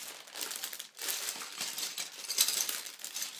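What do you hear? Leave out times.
Thin plastic Lego parts bag crinkling as it is cut open and emptied, with small plastic bricks clattering onto a tabletop.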